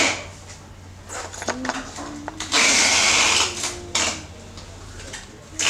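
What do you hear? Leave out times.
Three short bursts of hissing noise.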